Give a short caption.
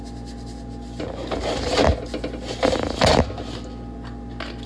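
Whole raw chicken being lifted and turned over by hand in a speckled enamel roasting pan.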